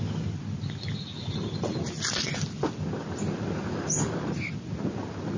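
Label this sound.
bird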